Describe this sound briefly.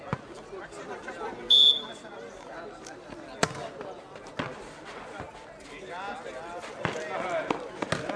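A nohejbal rally: the ball is struck with feet and head and lands with separate sharp thuds.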